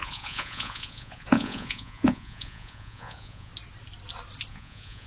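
Live swamp eels shifting in shallow water in a plastic bucket, making small wet splashes and drips, with two louder slaps about a second and a half and two seconds in.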